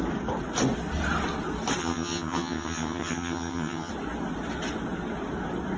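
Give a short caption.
A patient's leg being flexed and rotated at the hip on a treatment table.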